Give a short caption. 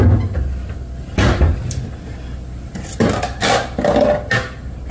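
Irregular knocks, clicks and clatter of dishes, containers and a spoon being handled as food is dished up.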